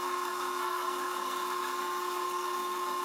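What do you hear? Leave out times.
Wood lathe running steadily at around 1000 RPM, its motor giving a constant whine, while a rag is held against the spinning vase to friction-polish a tung wax finish.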